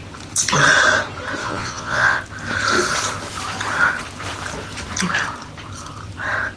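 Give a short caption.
A person chewing and eating sauce-covered chicken wings.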